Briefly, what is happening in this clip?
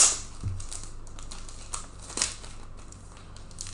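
Trading-card packaging being torn open and crinkled.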